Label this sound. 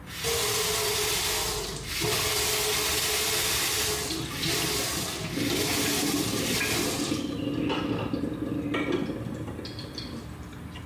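water tap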